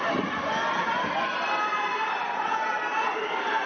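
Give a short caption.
Arena crowd cheering and shouting, many voices at once.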